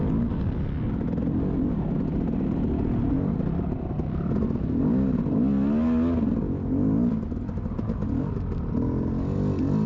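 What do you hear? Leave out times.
Motocross dirt bike engine revving up and down as it is ridden, its pitch climbing and dropping repeatedly with throttle and gear changes.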